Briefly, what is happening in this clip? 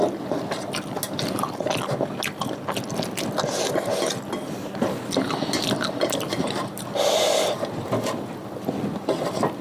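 Close-miked eating sounds: chewing and smacking of fried cassava rice (nasi goreng tiwul) eaten by hand, with fingers scraping the grains from a stainless-steel bowl, a dense run of small clicks.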